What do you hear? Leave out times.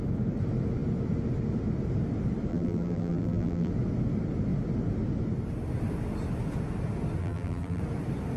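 Steady engine and airflow noise inside the cabin of a Boeing 787-9 airliner, an even low rush without breaks.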